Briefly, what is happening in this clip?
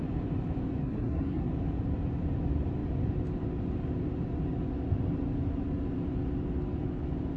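Pickup truck driving at highway speed, heard from inside the cab: a steady engine hum over tyre and road noise.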